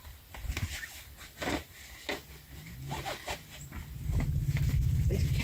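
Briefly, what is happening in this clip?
Scattered light knocks and scrapes of stones and earth being handled by hand.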